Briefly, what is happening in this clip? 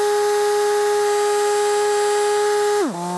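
A steady humming drone of several held tones.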